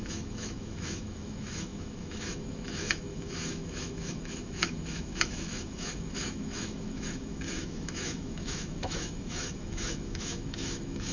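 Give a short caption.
A stiff-bristled brush scrubbing back and forth across a plastic AM3+ CPU socket on a motherboard.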